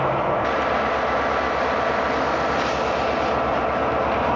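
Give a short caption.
Diesel-hauled passenger train running steadily on the track.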